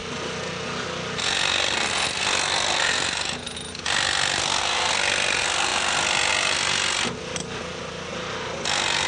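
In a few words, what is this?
jackhammer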